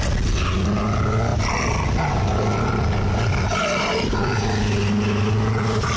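Wolves growling and snarling over a pile of raw meat, a food-guarding warning as a Tibetan mastiff stands close. The growling is continuous, with pitch wavering up and down.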